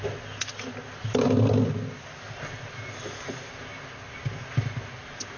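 Hands handling fridge wiring and a plastic connector while fitting an insulating sleeve over a wire joint. A few small clicks, one louder clatter about one and a half seconds in, and a low steady hum underneath.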